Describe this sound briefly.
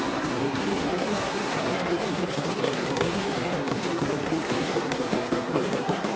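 Strings of firecrackers hung on wires over a crowd going off in a dense, unbroken rapid-fire crackle of bangs, loud throughout with no let-up.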